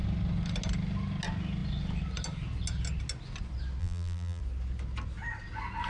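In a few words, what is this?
rooster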